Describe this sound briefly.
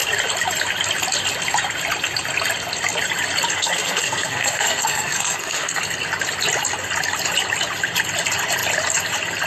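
Aquarium water trickling and splashing steadily, a continuous gurgling hiss with no breaks.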